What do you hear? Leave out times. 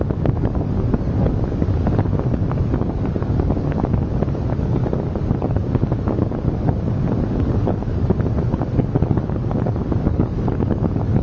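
Wind buffeting the microphone of a camera mounted on the bonnet of a moving car: a steady, low rushing noise with road noise beneath it.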